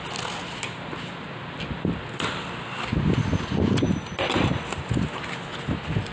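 Utility knife slitting the packing tape on a cardboard parcel, then the cardboard flaps being pulled open: a cluster of short scraping and rustling noises in the middle, with a sharp click near the start of it.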